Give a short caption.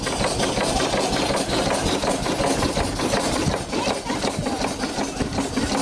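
Portable steam engine running, its crank and flywheel turning, with a steady rhythmic working sound throughout.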